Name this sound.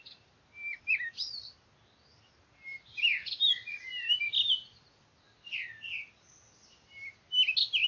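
songbird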